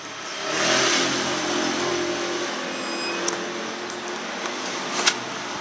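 A motor vehicle passing by, its engine noise swelling to a peak about half a second in and then slowly fading away. A few sharp clicks sound over it, one louder near the end.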